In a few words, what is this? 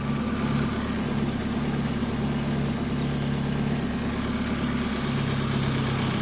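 motor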